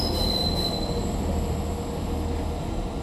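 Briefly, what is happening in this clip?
Transport for Wales diesel multiple unit running through the station.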